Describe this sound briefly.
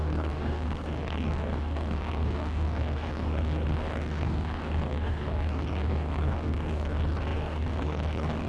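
Cessna 150's four-cylinder Continental O-200 engine and propeller running at a steady, loud drone.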